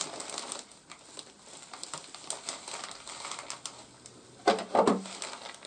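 Plastic packaging (air-cushion bags and plastic wrap) crinkling and rustling as it is handled and pulled inside a cardboard box, with scattered small crackles and a brief louder sound about five seconds in.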